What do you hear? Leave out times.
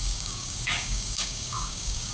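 Sliced vegetables sautéing in oil in a nonstick wok, sizzling faintly.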